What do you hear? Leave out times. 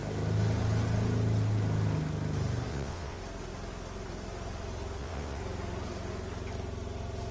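2024 BMW M3 Competition Touring's twin-turbo 3.0-litre inline-six running.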